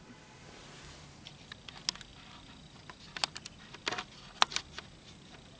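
A scatter of sharp, irregular clicks and taps, handling noise, over a low background hiss; the loudest click comes about two-thirds of the way through.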